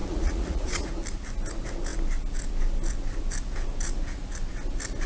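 Scissors snipping along the edge of a diamond-painting canvas, a run of faint short snips about three a second.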